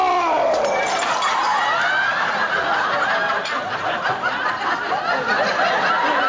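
Studio audience laughing, a sustained wave of many people's laughter.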